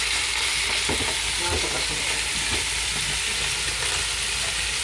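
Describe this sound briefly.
Pork-wrapped eggplant rolls sizzling steadily in olive oil in a frying pan, with a few light clicks of a utensil against the pan.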